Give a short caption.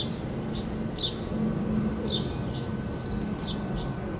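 European robin fledglings calling from cover.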